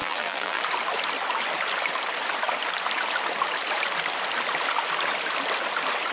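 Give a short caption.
Gentle creek flowing steadily, with many small splashes through the running water.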